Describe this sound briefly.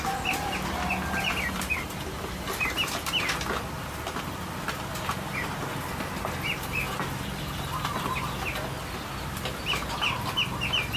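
Chickens calling, with many short, high chirps and clucks scattered throughout over a steady low hum.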